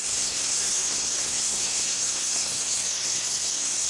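Pressure cooker whistle venting steam: a loud, steady hiss, mostly high-pitched, that starts suddenly. The weighted valve on the lid lifts as the cooker reaches pressure, one of the whistles counted to time the cooking.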